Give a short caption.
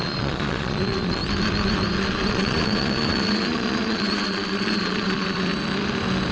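RC plane's motor and propeller running steadily, heard from the plane's own onboard camera.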